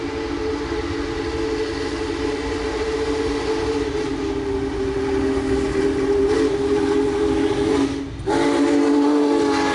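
Union Pacific Big Boy No. 4014 steam locomotive's chime whistle blown in one long, steady chord as the engine comes through at speed, over the noise of the passing train. It breaks off briefly about eight seconds in, then sounds again, a little louder.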